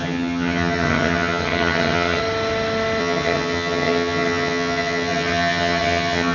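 Fully automatic horizontal hydraulic baling press and its feed conveyor running: a steady mechanical din with a hum of several steady tones that comes in and grows louder about half a second in.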